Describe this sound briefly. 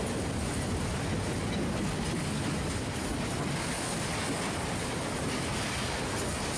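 Autorack freight cars rolling past close by: steel wheels running steadily on the rails.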